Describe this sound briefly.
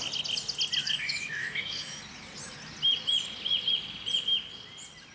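Outdoor ambience of birds singing and chirping.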